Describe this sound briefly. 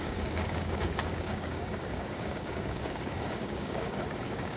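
Steady rain falling on a street and lawns.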